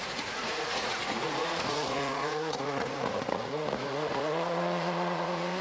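Ford Escort WRC rally car's turbocharged four-cylinder engine working hard on a gravel stage, its revs climbing and dropping through several gear changes, then holding a steady high note near the end.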